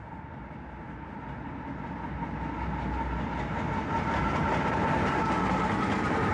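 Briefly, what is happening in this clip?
CSX freight train passing without sounding its horn.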